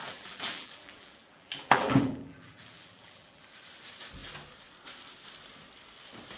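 Thin pre-taped plastic masking film rustling and crinkling as it is pulled along and pressed into place, with a sharp snap about one and a half seconds in.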